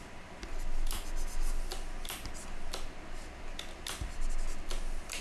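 About ten irregular clicks of computer keyboard keys being pressed for shortcuts while working in sculpting software.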